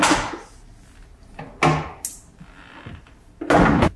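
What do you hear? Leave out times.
Refrigerator door opened, with jars and bottles knocking and clinking as they are handled on its door shelf.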